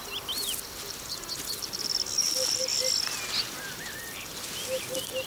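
Eurasian hoopoe giving its low three-note hoot twice, a few seconds apart, over the high chirps and twitters of other small birds.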